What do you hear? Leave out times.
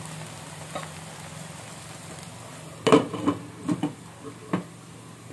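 Grated potato and egg pancake frying in oil in a nonstick pan: a faint sizzle with scattered spatula scrapes and taps.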